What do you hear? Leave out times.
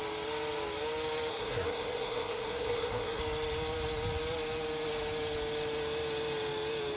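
Parrot Anafi quadcopter hovering.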